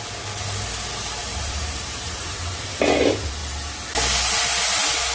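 Cooked-down tomato and onion masala sizzling in oil in a non-stick kadhai and being stirred with a spoon. The sizzle turns suddenly louder and brighter about three and a half seconds in, just after a brief louder sound.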